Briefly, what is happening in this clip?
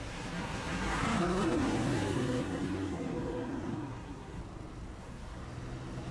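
Road traffic.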